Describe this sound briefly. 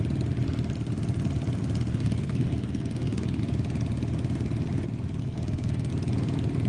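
A group of motorcycle engines running together, idling and pulling away as the bikes ride past.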